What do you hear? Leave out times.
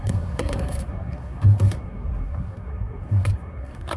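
A large dog chewing a whole raw fish: irregular wet crunches and sharp cracks as its teeth bite through the fish, with dull low thumps in between.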